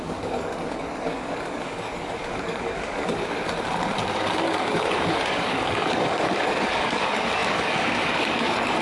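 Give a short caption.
Bachmann Caledonian Railway 812 Class model steam locomotive and its rake of model coaches running on the layout track: the rumble and clatter of small wheels on the rails, growing louder as the train comes close.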